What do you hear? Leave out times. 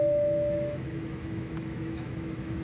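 Steady airliner cabin hum with a constant low drone while the plane taxis.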